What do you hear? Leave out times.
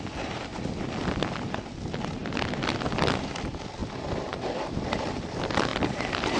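Rushing wind on the microphone of a snowboarder riding downhill, mixed with the board's base and edges hissing and scraping over packed snow.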